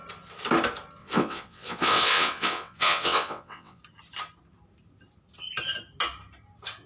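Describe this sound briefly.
Metal clacking and clinking as a hand-operated hydraulic bottle-jack press is worked, with a slight metallic ring on each stroke.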